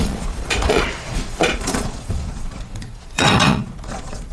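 Cutlery and plates clinking and knocking on a table in a series of separate short clinks, the loudest and brightest about three seconds in.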